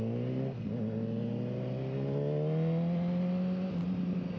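BMW motorcycle engine pulling under acceleration. Its pitch climbs, drops at a gear change under a second in, then rises steadily again and levels off to a constant cruise.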